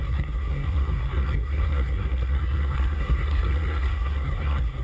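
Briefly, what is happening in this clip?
Steady wind buffeting and road rumble picked up by a camera on a moving road bike's handlebars.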